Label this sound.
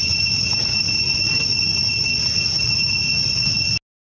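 cicada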